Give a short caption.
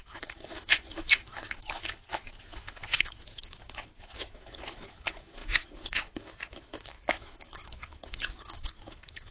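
Close-miked eating: chewing with frequent crisp crunches and clicks from biting raw vegetables and a mouthful of rice and spicy beef, in an irregular, continuous run.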